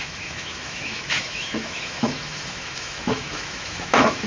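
Metal spoon scraping and knocking against a stainless-steel pan of rice filling, in about six short strokes, the loudest about four seconds in, over a faint steady sizzle.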